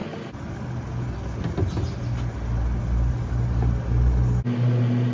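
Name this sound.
hand tools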